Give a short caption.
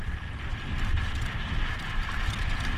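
Mountain bike descending a rough dirt trail at race speed: tyres on loose dirt, the bike knocking and rattling over bumps, and wind rushing over the camera microphone.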